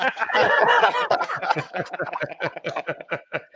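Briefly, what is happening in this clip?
Men laughing together.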